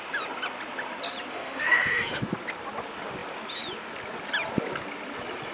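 Gulls calling: scattered short cries, the loudest and longest about two seconds in, over a steady background hiss.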